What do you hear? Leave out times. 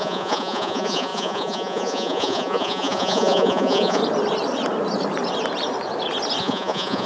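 Many small birds chirping and chattering without a break, over a steady background of street noise.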